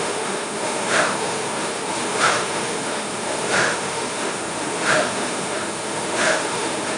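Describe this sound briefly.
Concept2 rowing machine worked at full effort: its air-braked flywheel whooshing.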